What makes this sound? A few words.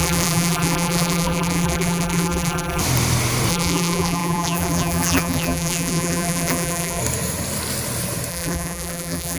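vehicle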